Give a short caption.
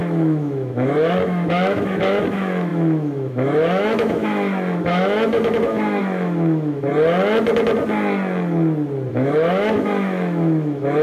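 Subaru WRX's turbocharged flat-four revved repeatedly through an aftermarket quad-tip exhaust. A few long climbs and drops come first.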